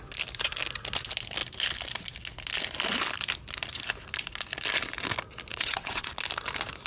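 Silver foil wrapper of a 2021 Bowman baseball card pack being torn open and crinkled by hand as the cards are pulled out. It makes a dense crackling that thins out near the end.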